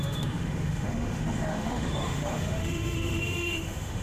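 Road traffic heard from an open e-rickshaw: a steady rumble of road noise, with a horn sounding one steady note for about a second near the end.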